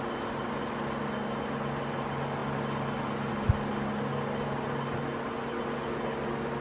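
Steady mechanical hum of a running machine in the workshop, with one short knock about three and a half seconds in, as a plastic brush is set down on the bench.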